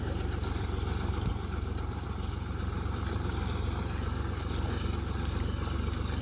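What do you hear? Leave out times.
Mini tractor's diesel engine running steadily with a low drone as it pulls a plastic mulch-film laying machine.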